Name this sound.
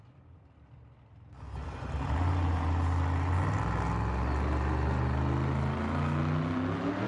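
monster truck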